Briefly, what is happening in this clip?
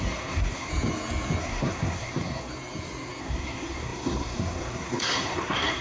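Stand mixer running, beating cake batter in its steel bowl, with a steady motor hum.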